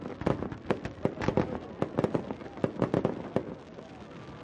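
Fireworks display: aerial shells bursting in a rapid, irregular run of bangs and crackles, which thins out to a quieter stretch near the end.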